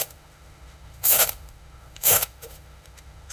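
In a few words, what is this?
fire starter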